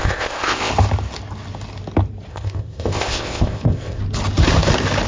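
Plastic poly mailer bag crinkling and rustling as it is cut open and handled, with a few faint knocks of small cardboard boxes being lifted out.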